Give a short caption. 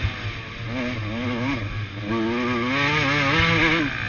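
Two-stroke Suzuki RM motocross bike engine under race load, revving up hard and backing off again and again through the corners and straights.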